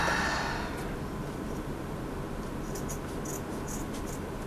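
Scissors cutting punch needle fabric: a brief rustle of the cloth being handled at the start, then a run of faint, quick snips about three seconds in.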